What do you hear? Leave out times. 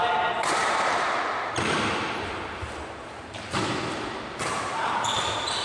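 Badminton rally.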